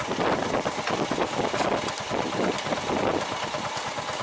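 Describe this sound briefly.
Tractor diesel engine running at idle with uneven clatter and a few sharp knocks.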